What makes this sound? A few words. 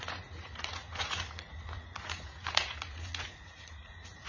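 crinkling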